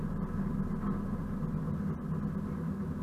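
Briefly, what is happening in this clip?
ČKD class 742 diesel-electric shunting locomotive's engine running steadily at low revs.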